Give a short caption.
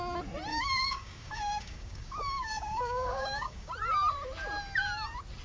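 Indian pariah dog puppies whimpering, many high wavering cries overlapping one another without a break, over a low steady hum.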